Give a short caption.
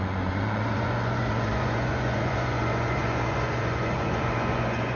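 New Holland 7840 tractor's engine running steadily under load as it pulls a power harrow and combi seed drill.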